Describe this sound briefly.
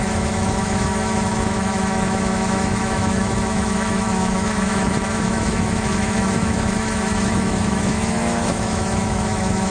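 Hubsan H109S quadcopter's motors and propellers whining steadily, heard from the drone's own onboard camera.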